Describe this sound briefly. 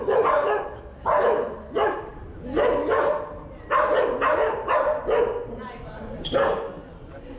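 A dog barking over and over, in runs of short, sharp barks.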